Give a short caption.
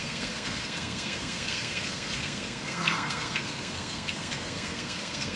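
Steady hissing noise with a faint low hum underneath, broken by a few short knocks.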